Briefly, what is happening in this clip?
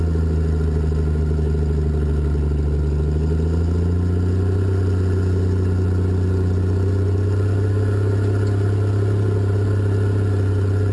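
Cat 627 scraper's diesel engine running loud and steady, heard from the cab right behind the engine.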